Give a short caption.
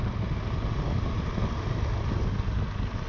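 KTM 250 Adventure's single-cylinder engine running steadily at riding speed, mixed with wind noise on the microphone.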